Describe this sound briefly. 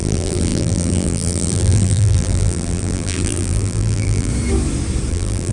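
Steady low engine and road rumble heard from inside a car's cabin in slow city traffic.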